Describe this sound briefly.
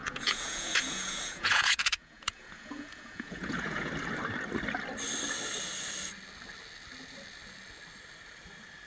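Scuba diver breathing through a regulator.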